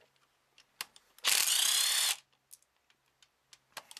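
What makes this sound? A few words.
power tool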